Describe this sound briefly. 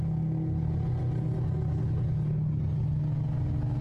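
A boat engine running steadily at idle with an even, pitched hum.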